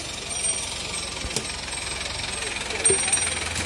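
Street background noise: a steady low engine rumble from passing motor traffic, with a single sharp click about one and a half seconds in.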